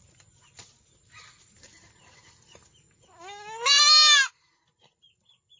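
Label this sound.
rooster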